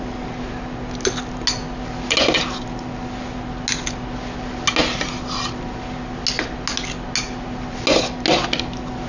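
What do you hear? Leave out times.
Metal spoons clinking and scraping against each other and the rim of a metal muffin tin as thick batter is portioned into paper cups: a string of irregular sharp taps and clinks.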